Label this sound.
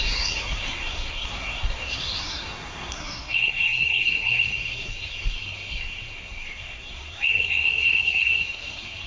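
turkey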